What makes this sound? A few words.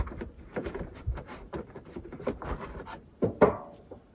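knocking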